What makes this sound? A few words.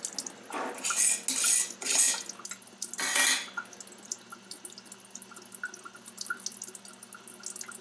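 water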